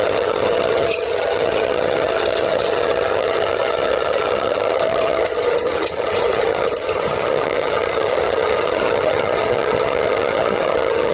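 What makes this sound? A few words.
keys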